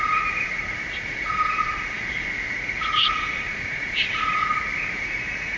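Outdoor animal calls: a steady high trill under a short, level note that repeats about every one and a half seconds, with a few brief higher chirps.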